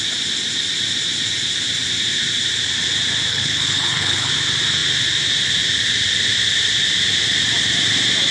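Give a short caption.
A high, steady insect chorus that grows gradually louder.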